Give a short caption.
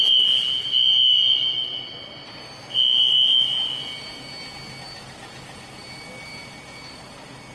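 Hangar fire alarm sounding a loud, high-pitched steady tone.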